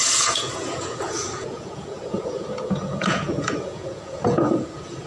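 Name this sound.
rice cooker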